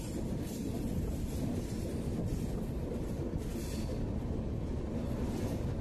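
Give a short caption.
Passenger train running through a rock tunnel, heard from an open coach doorway: a loud, steady rumble of wheels on rail.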